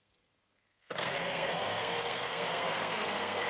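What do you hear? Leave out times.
1958 Little Wonder hedge trimmer's O&R 1 hp two-stroke engine running steadily as the trimmer cuts.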